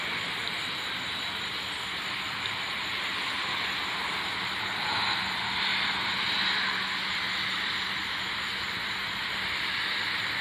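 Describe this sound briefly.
A low engine drone over a steady high hiss.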